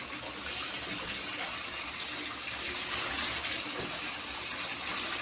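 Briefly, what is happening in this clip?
Bathtub tap running steadily into the tub, with water splashing as it is poured from a jug over a wet cat.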